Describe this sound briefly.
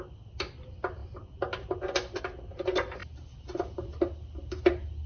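Irregular small metallic clicks and taps as a bolt, washers and nut are handled and fitted by hand through a rock slider into the steel frame rail, over a low steady hum.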